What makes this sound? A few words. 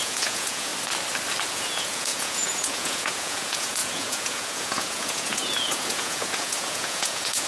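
bird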